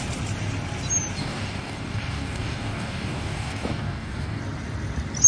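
Thin, high-pitched squeals from a young gull: one falling in pitch right at the start, a short note about a second in, and a louder one near the end, over a steady low rumble.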